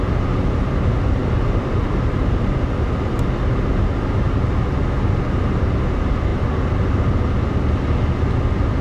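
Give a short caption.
Steady road and engine noise heard from inside a moving car at highway speed: a continuous low drone with tyre hiss.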